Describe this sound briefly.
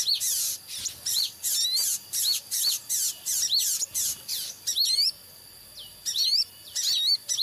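Sunbird lure recording: high, thin chirps and squeaky notes repeated in quick series, a combination of ruby-cheeked sunbird (sogon) calls and brown-throated sunbird (kolibri kelapa) 'kejepit' distress calls.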